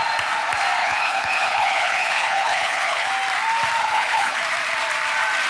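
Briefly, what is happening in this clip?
Theatre audience applauding steadily, a dense, even clapping that holds at one level throughout.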